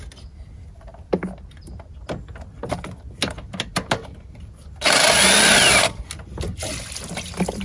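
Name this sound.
power tool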